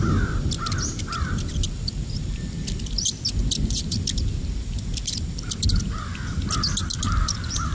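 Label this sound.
crow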